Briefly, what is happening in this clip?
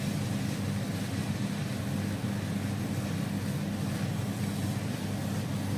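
Steady droning hum with a constant low tone, from the induction cooktop's cooling fan, under fried rice being stirred and turned with a spatula in a frying pan.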